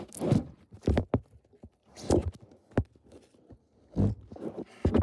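Handling noise from a phone being gripped and turned around: a string of loud, irregular rubs and bumps of fingers against its microphone.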